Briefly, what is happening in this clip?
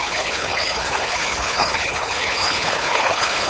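Shallow stream water rushing over stones, a steady even wash with scattered small ticks and splashes.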